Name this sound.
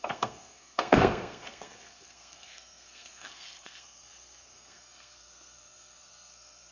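car door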